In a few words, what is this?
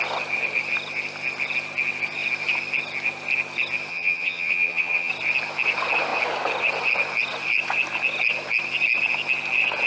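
frogs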